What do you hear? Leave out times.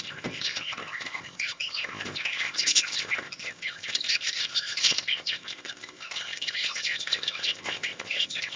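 A group of budgerigars chattering and chirping, many short overlapping squawky calls with no break.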